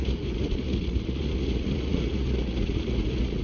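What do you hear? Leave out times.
Wind buffeting the microphone of a camera on a bike moving at road-cycling speed: a loud, steady low rumble.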